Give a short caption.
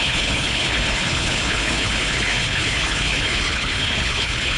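Sport motorcycle engine accelerating.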